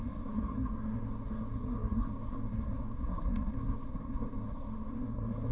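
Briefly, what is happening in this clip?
1957 Morris Minor's 948 cc four-cylinder engine heard from inside the cabin while driving.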